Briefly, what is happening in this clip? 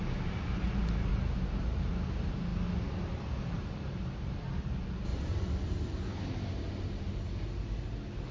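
Steady low rumble, with several cats eating from plastic food bowls close by.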